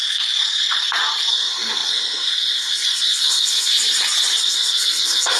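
Steady, high-pitched chorus of insects trilling with a pulsing texture. A single sharp click stands out just over half a second in, with a couple of fainter ticks around it.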